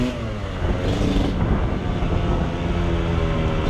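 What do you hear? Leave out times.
Dirt bike engine under way.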